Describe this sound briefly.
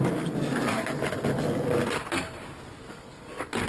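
Skateboarding sounds from several short clips: wheels rolling on pavement, sharp pops and clacks of the board, trucks grinding along a round rail and along a concrete ledge, and board landings.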